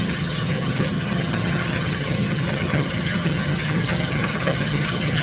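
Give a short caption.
Bath tap turned on and running steadily, filling a freestanding bathtub with water.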